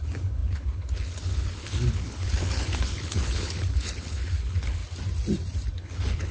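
Rustling and scraping in dry leaf litter as a Komodo dragon pulls at and swallows a goat, with a few small clicks, over a low steady rumble.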